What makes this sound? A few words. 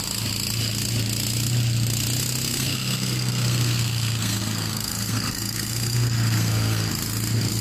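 engine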